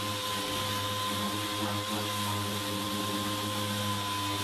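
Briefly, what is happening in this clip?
Air-powered orbital sander running steadily with a high whine, its pad sanding cured body filler on a thin sheet-metal truck panel.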